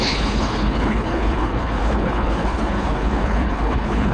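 Steady low outdoor rumble with no clear single source, and a brief hiss right at the start.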